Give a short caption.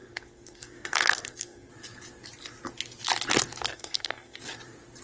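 Peanut butter cup's wrapper and fluted paper liner being handled and peeled off: short crinkles and rustles.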